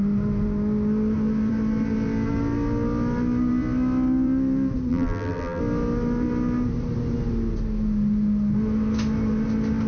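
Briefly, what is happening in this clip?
Inside the cabin of a 2004 Honda Civic Type R EP3 race car, its four-cylinder engine running hard at racing speed. The engine note climbs and falls several times through the lap, with short breaks at the gear changes, over road and tyre noise.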